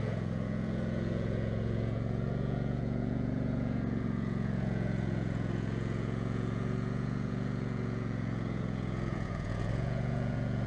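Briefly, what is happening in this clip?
Engine of a lifted off-road Toro riding lawn mower running steadily as it is driven over rough, leaf-covered ground.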